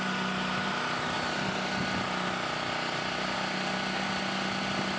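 Steady drone of construction machinery running during a concrete pour, an unchanging engine or motor hum with a high-pitched whine over it.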